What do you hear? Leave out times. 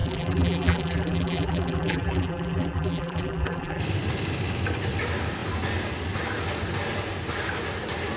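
Narrow-gauge Brocken railway train running downhill.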